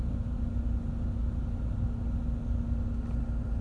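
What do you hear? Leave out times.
High-speed passenger boat's engines running with a steady low rumble and hum, heard inside the cabin.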